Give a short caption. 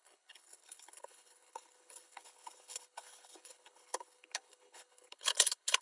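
Rustling and crinkling of material being handled up close, with scattered clicks and taps and a few short pauses.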